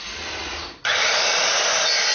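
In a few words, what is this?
power saw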